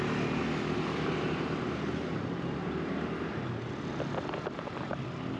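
Motor scooter traffic: small engines running with a steady hum under an even rush of road and wind noise, with a few light clicks a little after the middle.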